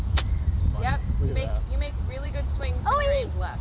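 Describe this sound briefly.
A golf club striking the ball on a full approach shot.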